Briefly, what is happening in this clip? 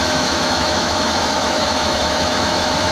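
Vacuum cleaner running steadily, its hose nozzle held at the wall under the drill bit to catch plasterboard dust: an even rushing noise with a constant whine.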